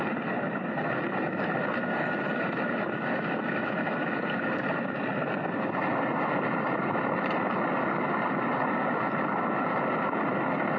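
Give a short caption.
A motor vehicle driving at a steady speed.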